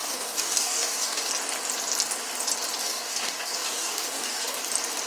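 Fry bread dough frying in hot grease: a steady sizzle with fine crackling.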